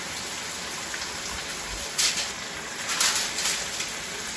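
Flounder fillets frying in avocado oil in a skillet: a steady sizzle with a few brief crackles.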